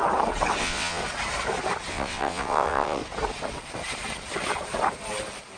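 Wind rushing and buffeting against the microphone through the open window of a moving car, in uneven gusts.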